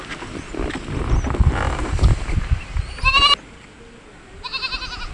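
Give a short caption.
Two short, quavering bleats from a goat.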